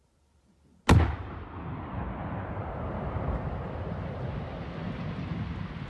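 Controlled detonation of a 400 kg World War II aerial bomb. A single sharp, very loud blast about half a second in, followed by a long, low rumble that carries on.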